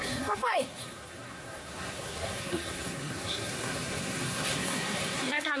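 Steady street traffic noise, a low even rumble of vehicle engines, between a voice briefly at the start and again near the end.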